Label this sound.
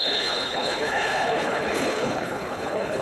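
whistle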